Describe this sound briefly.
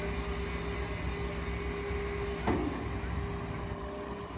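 Long-reach hydraulic excavator running steadily, a low engine rumble with a steady whine over it, as it digs in the canal.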